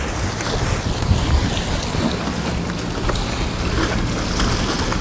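Wind buffeting the microphone with a low rumble, over waves washing and splashing against shoreline boulders.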